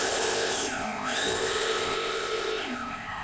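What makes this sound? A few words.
hand vacuum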